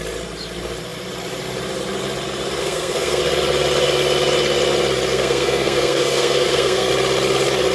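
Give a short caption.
Backhoe loader's diesel engine running under load as it pushes sand with its front bucket.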